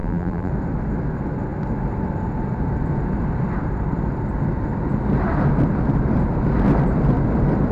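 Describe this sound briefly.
Steady road and engine noise heard from inside a moving car's cabin.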